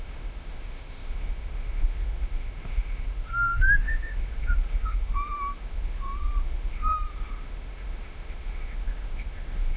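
Wind rumbling on the microphone of a moving bicycle. In the middle come several short, high whistling notes, some sliding up or down.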